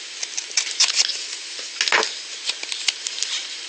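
Fingers and long nails handling a small cardboard toy box, giving a few scattered light clicks and taps, the loudest about two seconds in.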